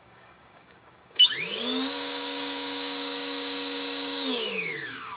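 Small brushless motor on a Castle Creations Talon 25 ESC flashed with brushless slot-car controller firmware. After a sharp click about a second in, the motor whines up to speed, holds a steady high whine for a couple of seconds, then winds down with falling pitch near the end. It runs at full power with no throttle (pulse width modulation) signal, as the converted controller applies direct power to the motor.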